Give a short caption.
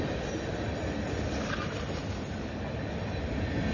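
Freight train's tank cars rolling past close by: a steady rumble of steel wheels on rail with occasional clacks over rail joints.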